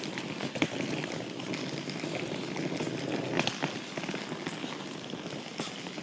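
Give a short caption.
Crackling, rustling handling noise from a phone's microphone carried while walking.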